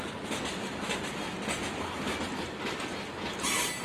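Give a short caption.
Freight train's cars (tank cars, boxcars and covered hoppers) rolling steadily past.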